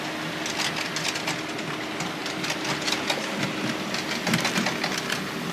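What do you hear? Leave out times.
HO scale model freight train running along its track: a steady mechanical hum from the locomotive models with dense fine clicking of the wheels over the rails.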